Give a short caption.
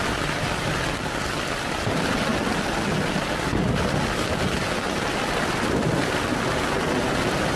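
Heavy rain falling steadily on a tent, a constant dense hiss, with low rolls of thunder rumbling several times.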